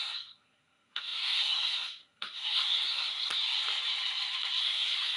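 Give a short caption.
Small 3D-printed Strandbeest walking robot running, its drive motors and plastic leg linkages whirring.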